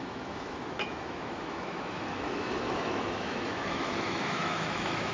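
Rushing background noise that swells slowly over several seconds, like a vehicle going past, with one sharp click about a second in.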